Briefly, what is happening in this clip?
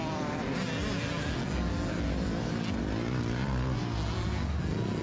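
65cc two-stroke motocross bikes racing, their engines revving up and falling back over and over as they ride the jumps.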